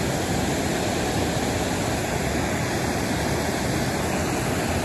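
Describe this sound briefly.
Water rushing steadily over a low, wide stepped-stone waterfall on a creek.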